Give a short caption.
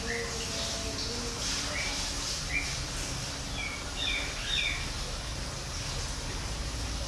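Greater green leafbird (cucak ijo) singing.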